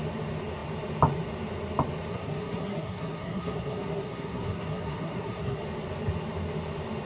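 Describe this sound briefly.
Cleaver blade knocking on a wooden chopping board as chillies and a block of tempeh are cut.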